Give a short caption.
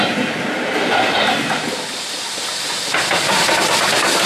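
A steam locomotive hauling a train of passenger coaches approaches and passes close by. The sound builds steadily to a loud peak.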